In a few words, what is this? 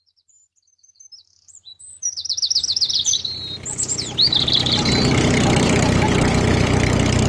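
tractor engine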